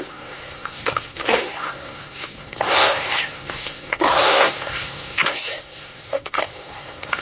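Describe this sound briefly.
Hands squeezing and crumbling gritty red sand-cement in a plastic tub.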